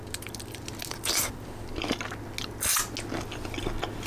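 A person chewing and biting food, with many small wet clicks and two louder crunchy bites, about one and a half seconds in and just before three seconds.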